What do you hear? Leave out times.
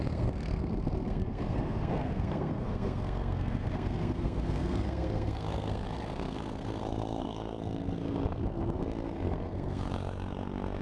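Modified 196cc Honda GX200-type single-cylinder kart engine (a 24 hp open build) running hard as the kart laps. Its pitch climbs under acceleration and drops off as it slows.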